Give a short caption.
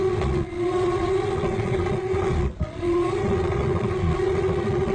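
Toyota JZ-series straight-six held at high revs through a burnout, over the steady hiss of screeching tyres; the revs sag and recover a few times.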